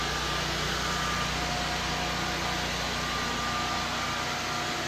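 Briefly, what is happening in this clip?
Walk-behind concrete floor grinder running steadily, its grinding head stripping a paint-chip epoxy coating off a concrete garage floor. It makes a constant mechanical hum with a few steady whining tones over the grinding noise.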